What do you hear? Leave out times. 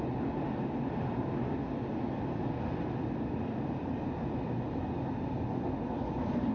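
Kawasaki C151 metro train's permanent-magnet traction motors whining, several tones rising in pitch as the train accelerates away from the station. This settles into a steady running noise of the car and its wheels on the rails in the tunnel.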